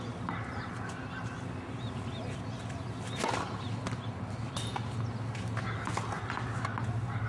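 Tennis ball struck by a racquet, one sharp pop about three and a half seconds in, with several fainter knocks of ball on racquet or court before and after, over a steady low hum.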